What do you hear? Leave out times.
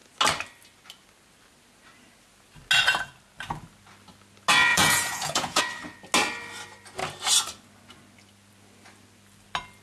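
Stainless-steel slotted skimmer clinking and scraping against a steel cooking pot and a plate as boiled mutton pieces are lifted out of their stock.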